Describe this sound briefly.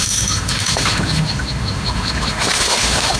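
Water splashing and sloshing at the bank in three short bouts. Underneath runs a faint, rapid, evenly repeating high ticking.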